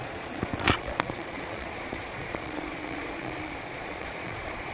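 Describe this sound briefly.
Steady rush of a river running over rapids.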